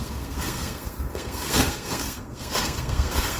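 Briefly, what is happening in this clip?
Wind buffeting the microphone with a low rumble, over a soft rustle and hiss of bagged soil mix being poured onto a heap of soil.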